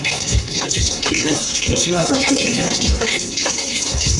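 Hot oil sizzling and crackling in a frying pan on a gas stove, with a low steady hum underneath.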